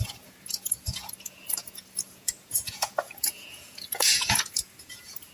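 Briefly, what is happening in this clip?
A hand squeezing and mixing raw fish pieces in a wet lemon-juice marinade in a stainless steel bowl: irregular wet squelches and soft clicks.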